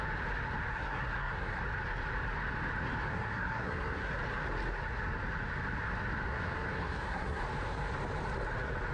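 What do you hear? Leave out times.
Steady wind rushing over the microphone of a camera mounted on a racing bicycle moving at about 23 to 29 mph, mixed with tyre noise on the road.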